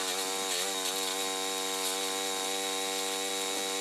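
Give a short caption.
Forest Master FM6DD-MUL petrol chipper-shredder running steadily at full speed, its small petrol engine droning along with the whirr of the cutting rotor. Now and then the pitch briefly dips and wavers as green garden waste is fed in and shredded under load.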